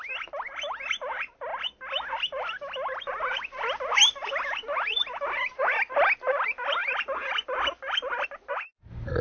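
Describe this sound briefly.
Animal calls: a short loud call.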